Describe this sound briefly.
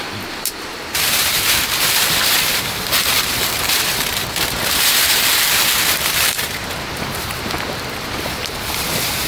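Steady hiss of rain with scattered sharp ticks of drops.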